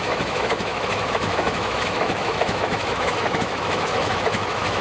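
Antique tractor engines running steadily: a Rumely OilPull and a Farmall joined by a flat drive belt, with a rapid, even chugging beat.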